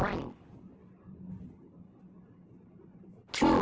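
Two short, loud raspy bursts about three seconds apart, one right at the start and one near the end, with a faint low steady hum between them.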